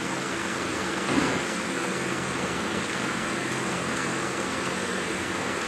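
Steady room background during a pause in speech: a low, even hum with hiss, like a fan or air conditioner running. A brief faint sound comes about a second in.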